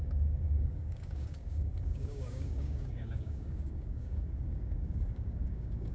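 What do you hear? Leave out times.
Steady low rumble of a car driving on a road, engine and tyre noise as heard inside the cabin.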